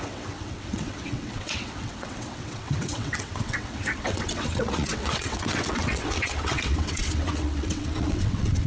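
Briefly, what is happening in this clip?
Horse hooves on soft sand arena footing: muffled, irregular hoofbeats of ridden horses.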